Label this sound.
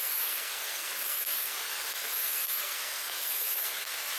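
insect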